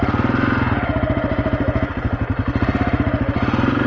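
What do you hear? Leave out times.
2023 Honda CRF250F's single-cylinder four-stroke engine being ridden on a trail, revving up and down again and again as the throttle is worked.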